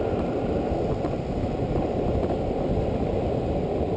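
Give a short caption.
Wind rushing over an action camera's microphone at downhill longboard speed, a loud, steady roar with no pitch to it.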